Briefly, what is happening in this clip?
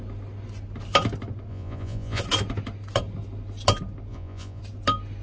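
Kitchen knife blade clicking against a clay mortar as a tomato is sliced by hand over it: about a dozen sharp, irregularly spaced clinks with a short ring, over a steady low hum.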